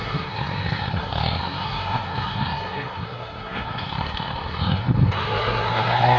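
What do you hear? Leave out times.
A Kubota tractor's diesel engine works under load as its front blade pushes through brush and small trees, the engine pitch rising and falling. A whine runs over the engine, with occasional short knocks and cracks.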